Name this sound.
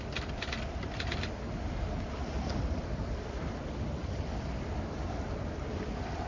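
wind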